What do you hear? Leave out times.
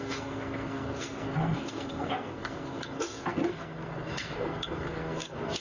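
Repeated metallic clanks and knocks in quick, uneven succession, from a power press punching holes in a steel muffler tube.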